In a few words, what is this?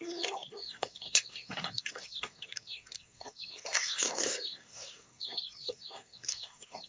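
chicken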